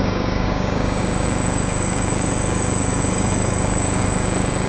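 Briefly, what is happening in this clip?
Steady machine hum under an even hiss, with a thin constant high-pitched tone; nothing starts or stops.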